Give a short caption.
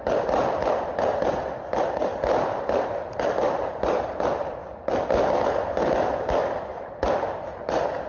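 Aerial fireworks display.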